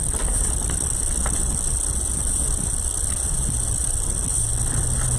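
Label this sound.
craft materials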